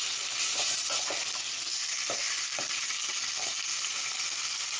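Diced tilapia sizzling in a hot pot while a wooden spoon stirs it, with a steady frying hiss and irregular knocks and scrapes of the spoon against the pan.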